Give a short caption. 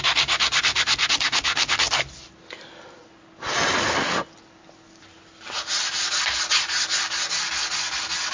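Sandpaper rubbed by hand in fast back-and-forth strokes along the rusty steel blade of a 1913 pattern bayonet, scouring off the rust.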